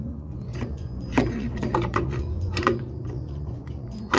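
Sharp clicks and light metallic taps, about half a dozen spread irregularly, the loudest about four seconds in, from a soldering iron tip and a small push-button circuit board being worked and handled while its switch pins are desoldered. A low steady hum runs underneath.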